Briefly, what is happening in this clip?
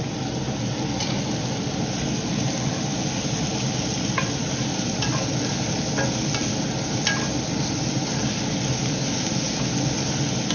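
Diced meat, onions and sliced peppers sizzling steadily in a Finex cast iron skillet. A wooden spatula stirs them, with light taps and scrapes against the pan now and then.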